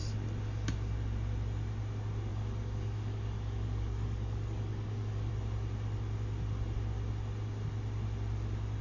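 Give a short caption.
A steady low machine hum, unchanging throughout, with a few short clicks.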